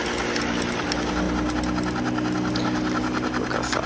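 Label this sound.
engine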